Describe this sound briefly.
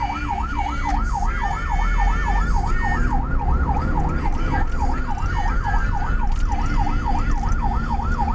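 Ambulance siren on a fast yelp.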